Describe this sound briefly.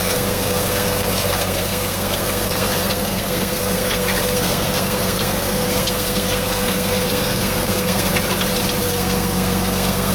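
Tractor engine running steadily while driving, heard from inside the cab: a constant low hum with a steady higher whine on top.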